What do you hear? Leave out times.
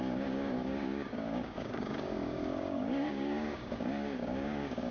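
Husqvarna 300 two-stroke dirt bike engine running under load on a rocky trail, the revs rising and falling again and again with the throttle.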